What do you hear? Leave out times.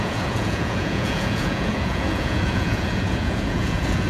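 A Florida East Coast Railway freight train's cars rolling steadily past: a line of tank cars.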